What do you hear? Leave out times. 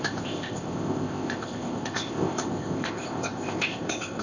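Steel spoon clinking and scraping lightly against a small stainless steel bowl as cornflour and water are stirred, with scattered small clinks over a faint steady background hum.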